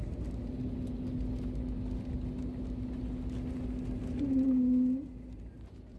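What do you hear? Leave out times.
Airbus A320-family airliner heard from inside the cabin during its landing roll-out: a loud, steady rumble of engines and wheels on the runway.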